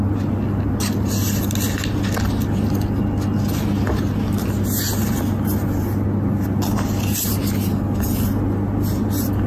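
Clear plastic stamp sheet and paper sticker sheets rustling and crinkling in the hands as they are shuffled, in short scattered rustles over a steady low hum.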